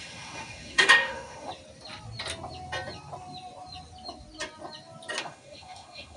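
Chickens clucking faintly, with a sharp metallic clink about half a second in and small clicks of hand work on the engine.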